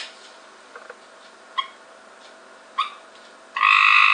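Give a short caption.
Cope's gray tree frog calling: two short chirps.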